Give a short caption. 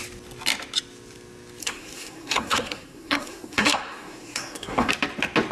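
Irregular clicks and scraping of a small screwdriver prying retaining clips off a radiator's plastic end tank.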